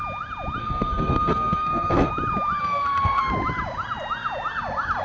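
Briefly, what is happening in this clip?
Fire apparatus siren yelping fast throughout.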